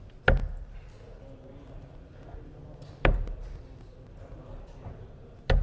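Three darts striking a Winmau Blade 6 bristle dartboard one at a time, each a single sharp thunk, roughly two and a half seconds apart.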